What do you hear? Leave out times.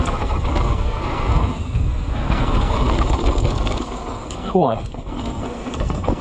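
Mountain bike descending a forest trail, with tyres rolling over dirt and a wooden ramp, rattles and knocks from bumps, and wind on the helmet- or bar-mounted camera's microphone.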